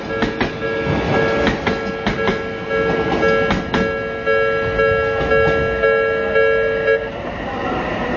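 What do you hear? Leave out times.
Odakyu 3000 series eight-car electric train passing, its wheels clattering over the rail joints.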